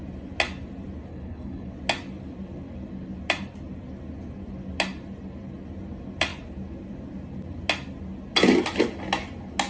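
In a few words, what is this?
metronome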